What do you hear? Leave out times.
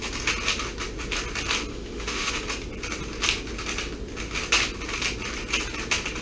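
Plastic 3x3 speedcube being turned fast.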